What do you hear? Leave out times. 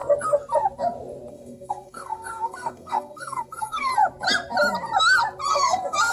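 Three-week-old Redbone Coonhound puppies whimpering and squeaking, many short high cries tumbling over one another.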